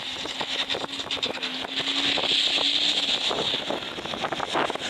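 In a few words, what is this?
wind noise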